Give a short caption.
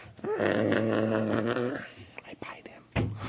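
Wordless low moaning vocal sounds with a wavering pitch: two long moans.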